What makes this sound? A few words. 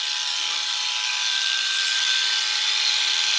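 angle grinder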